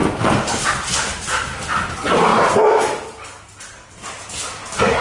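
Dogs barking and making short play calls as a puppy and an adult dog play-fight. The calls come thick and fast at first, loudest about two seconds in, then drop away briefly before another bark near the end.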